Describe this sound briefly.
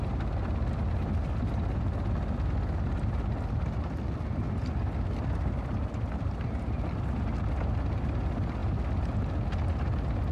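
Stone crusher machine running, a steady low rumble of rock being ground.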